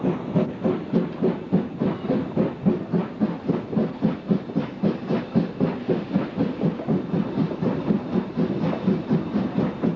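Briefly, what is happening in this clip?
Willamette geared steam locomotive working.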